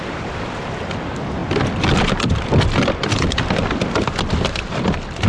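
A steady hiss of wind and water, then from about two seconds in a rapid, irregular run of splashes and knocks that stops shortly before the end.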